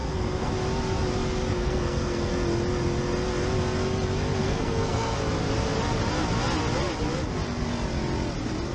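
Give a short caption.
Super Late Model race car's V8 engine heard from inside the car, running hard.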